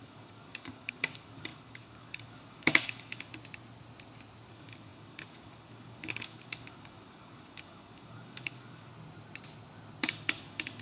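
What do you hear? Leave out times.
Wood fire crackling in a small sap-boiling stove.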